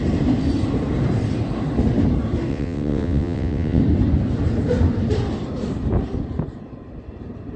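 Double-stack intermodal freight train's container-laden well cars rolling past at close range: a loud, steady rumble of wheels on rail with occasional clacks. The noise drops off sharply about six and a half seconds in as the last car goes by.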